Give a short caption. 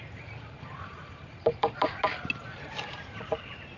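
A hammer knocking a nail through a wooden plank into a log.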